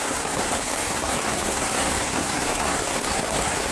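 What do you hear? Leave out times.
Heavy rain falling steadily: a dense, even hiss of drops on wet pavement and leafy plants.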